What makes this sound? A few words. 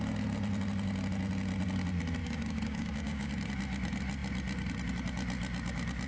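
car engine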